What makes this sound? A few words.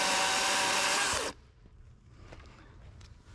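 chainsaw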